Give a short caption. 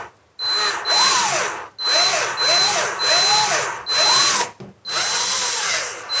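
Black+Decker 20V cordless drill boring a pilot hole with a small bit through a metal mirror rail into the wall, run in about eight short trigger pulses, its motor whine rising and falling in pitch with each squeeze.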